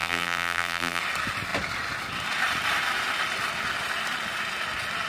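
Small plastic toy ambulance pushed by hand along a concrete ledge: a steady gritty rolling and whirring from its wheels on the rough surface.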